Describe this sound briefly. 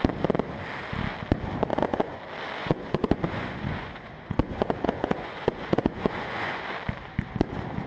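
Fireworks going off in a continuous barrage.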